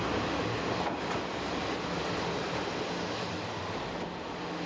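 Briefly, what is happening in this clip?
JR Kyushu KiHa 47-series diesel railcars pulling into a station at low speed.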